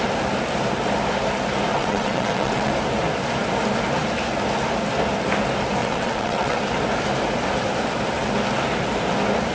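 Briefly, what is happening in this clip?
Steady rain on a campervan's roof and windows, heard from inside as an even, unbroken wash of noise.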